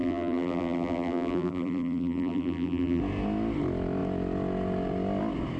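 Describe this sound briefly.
Dirt bike engine under hard riding.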